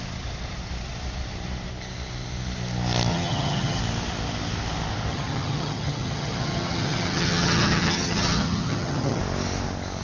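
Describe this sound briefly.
Passenger train coaches passing close, wheels rumbling and clattering on the rails.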